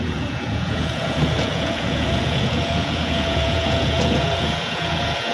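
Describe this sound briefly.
Kubota L5018 diesel tractor running steadily under load while driving a rear rotary cultivator through a rice field, with a steady whine running through the engine noise.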